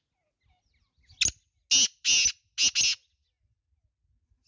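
Male black francolin calling: one loud, harsh, grating call of five notes in about two seconds, a short first note followed by four longer ones. Faint chirps of small birds come before and after.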